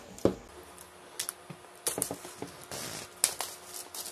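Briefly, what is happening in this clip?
Apple iPad Pro cardboard box and its plastic film being handled on a desk: a few sharp taps and knocks.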